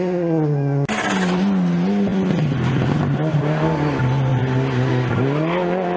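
Rally car engines revving hard, the pitch falling and rising as the drivers lift off and accelerate again. About a second in, one car's engine gives way abruptly to another's.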